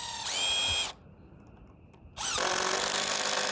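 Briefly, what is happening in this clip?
Cordless drill driving screws into a wooden frame.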